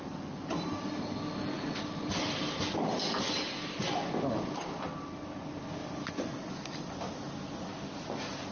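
Pneumatic rotary ayran cup-filling machine running: a steady mechanical hum with sharp clicks and knocks, and a louder patch of clatter and short hissing bursts about two to four seconds in, then steadier running with occasional clicks.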